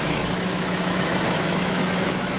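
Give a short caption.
Backhoe loader's diesel engine running, its pitch stepping up and down repeatedly as the engine speed changes while it works.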